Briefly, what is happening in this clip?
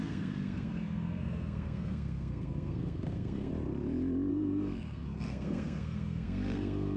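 Dirt bike engine heard from on the bike, revving up and falling back over and over as the throttle opens and closes around a motocross track.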